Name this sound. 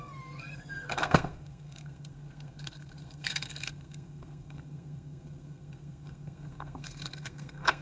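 door lock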